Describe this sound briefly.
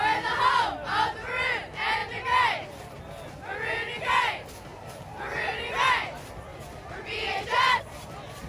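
Cheerleaders shouting a cheer together, a series of short shouted phrases with brief gaps between them.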